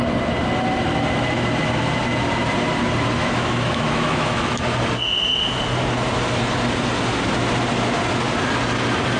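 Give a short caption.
BTS Skytrain electric train running through an elevated station: a steady low rumble with a faint whine rising slowly in pitch.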